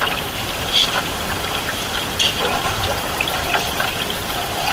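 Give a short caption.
Canoe paddling: water trickling and splashing as paddle strokes pull through the river, with a few short clicks.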